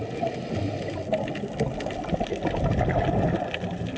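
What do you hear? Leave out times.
Muffled underwater rumble from a camera in a sealed dive housing.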